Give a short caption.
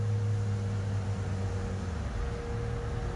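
Motorcycle dynamometer bay just after a run: a steady whine over rushing, fan-like noise.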